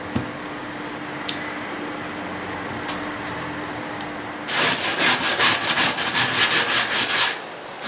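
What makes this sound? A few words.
scrubbing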